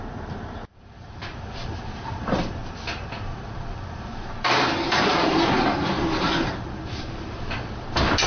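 Metal roasting pan set onto an oven's wire rack with a clank, then scraping for a couple of seconds as it is slid in. Near the end, the oven door is swung shut with a thud.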